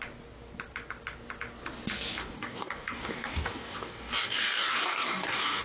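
Irregular sharp plastic clicks of a toy RC truck's handheld remote control being worked, with a louder rustling swish about four and a half seconds in.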